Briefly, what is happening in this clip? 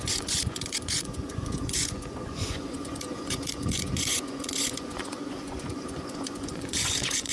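Fishing reel clicking and ratcheting in bursts as a heavy striped bass is reeled in close to the boat, over a steady low hum.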